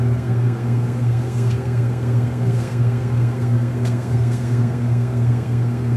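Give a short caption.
Steady low electrical hum from a Jovy RE-7500 infrared rework station as it heats a PS3 GPU toward solder reflow, with a few faint ticks scattered through it.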